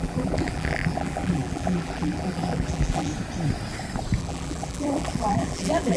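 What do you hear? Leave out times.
Indistinct voices talking in the background.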